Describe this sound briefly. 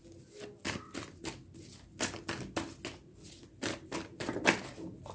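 Tarot cards being shuffled and handled by hand: a string of irregular soft clicks and snaps as the cards slide against each other.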